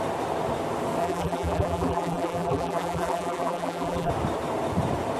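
Steady hum of an electric fan or cooling unit, holding one constant tone, with a few soft low knocks in the middle as a marker writes on a whiteboard.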